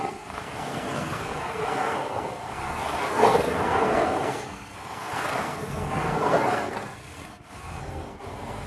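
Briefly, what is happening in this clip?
Fingers scratching in circles on the lid of a corrugated cardboard pizza box.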